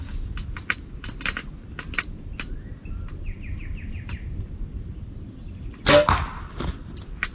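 A bow shot at a turkey: one loud, sharp double crack about six seconds in as the string is released and the arrow flies. Faint scattered clicks come before it.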